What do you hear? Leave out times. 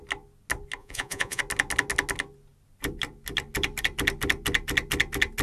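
Typing on a Sanyo MBC-3000 keyboard with rare first-generation Fujitsu leaf spring clicky switches.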